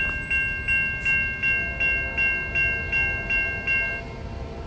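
Railroad grade-crossing bell ringing, about three strikes a second, warning of an approaching train; it stops a little over four seconds in.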